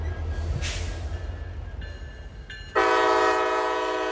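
A freight train's diesel locomotive rumbling low, with a short hiss about a second in; about three seconds in its air horn sounds a loud, steady, several-note chord.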